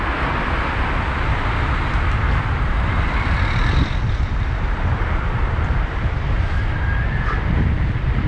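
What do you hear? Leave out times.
Steady low rumble and rushing noise of a vehicle in motion.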